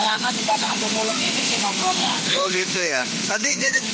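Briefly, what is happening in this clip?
A man speaking throughout, with road traffic running steadily behind him.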